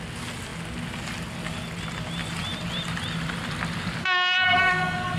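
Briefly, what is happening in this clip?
A level-crossing warning bell ringing over and over.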